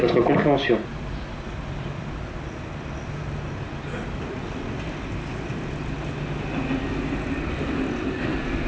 Tours, France - Anatole France station
Recording of the tramways passing by in the Anatole France station, and the Saint-Julien church ringing the hour of the day.